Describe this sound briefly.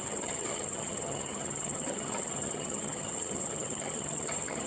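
A steady high whine over a faint hiss, with a few light metal clicks as a screwdriver works a screw on the head of a vintage animal hair clipper clamped in a vise.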